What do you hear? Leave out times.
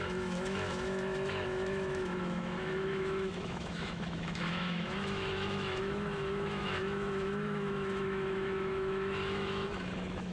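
Engine of a 1400 cc class autocross race car, heard from inside its stripped cabin, pulling hard under racing load.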